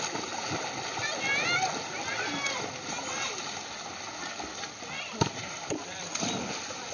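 Pool water splashing from a swimmer's front-crawl strokes, under steady chatter and shouts from people around the pool. Two sharp clicks stand out around the middle.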